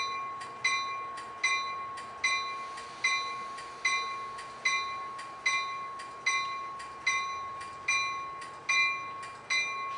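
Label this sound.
railroad bell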